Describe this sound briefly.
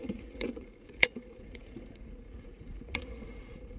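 Mountain bike rolling downhill on a bumpy grass and dirt track: a steady low rumble of tyres and wind on the camera, with sharp knocks and rattles from the bike as it goes over bumps.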